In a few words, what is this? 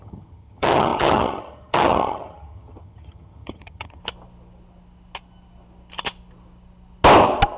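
pistol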